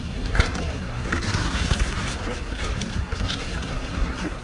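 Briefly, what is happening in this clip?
A mountain bike descending a dry dirt trail at speed: steady rushing wind on the microphone mixed with tyre and trail noise, and frequent knocks and rattles from the bike over bumps.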